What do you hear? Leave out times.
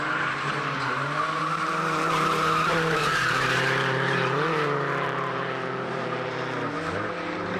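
BMW E36 Compact drifting.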